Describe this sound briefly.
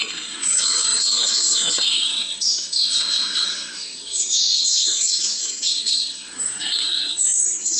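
Songbirds singing in the open, phrase after phrase with short pauses between them, several songs overlapping.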